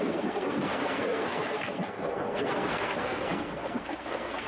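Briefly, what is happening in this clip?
Ocean surf breaking and washing against the shore.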